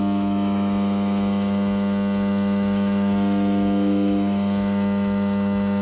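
Subwoofers driven by a QSC USA 1300 power amplifier playing a steady 100 Hz sine test tone, heard as a loud hum rich in overtones. About three and a half seconds in it grows slightly louder and harsher as the amplifier is pushed to the edge of clipping, then eases back.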